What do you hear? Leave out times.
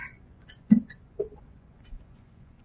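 Handling noise at a whiteboard: a large paper chart rustling, and short hard clicks and clinks of magnets and markers against the board and its tray.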